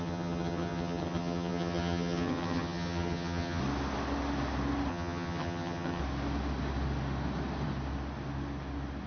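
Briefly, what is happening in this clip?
Road traffic on a city street: cars and larger vehicles driving by.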